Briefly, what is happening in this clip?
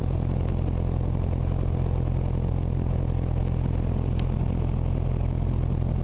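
Cessna 172 piston engine and propeller heard from inside the cabin, running with a loud, steady drone.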